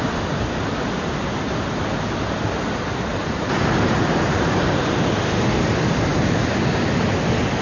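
Waterfall and river in flood after days of heavy rain: a steady, loud rush of falling water, which grows louder suddenly about three and a half seconds in.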